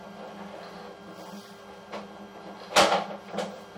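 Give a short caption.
Sewer inspection camera push cable being fed down the pipe.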